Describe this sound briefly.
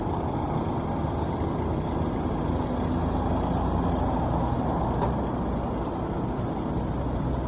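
Steady car driving noise: engine hum and road rumble in city traffic.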